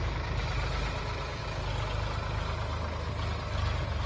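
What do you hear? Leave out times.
Sonalika tractor's diesel engine running steadily under load, a deep rumble that swells and eases slowly as the throttle changes.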